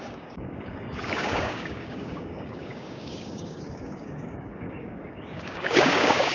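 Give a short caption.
Small sea waves washing in over a shallow, pebbly shore.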